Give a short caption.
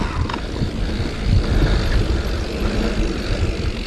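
Electric mountain bike ridden over a dirt forest trail: a steady rush of tyres rolling on the ground, with many small knocks and rattles from the bike over bumps.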